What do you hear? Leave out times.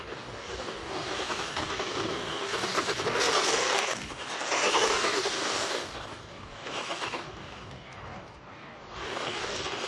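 Tamiya Hornet electric RC buggy driven hard over sandy gravel: its brushed electric motor and gears whirring under throttle while the tyres scrape and spray grit.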